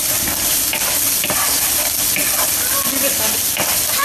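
Minced garlic, shallots and ginger sizzling gently in oil in a frying pan while a wooden spoon stirs them, with a few short knocks of the spoon against the pan.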